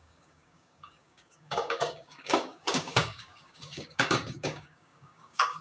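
A quick, irregular run of clicks and knocks from kitchen utensils being handled at a gas stove, starting about one and a half seconds in, with one last knock near the end.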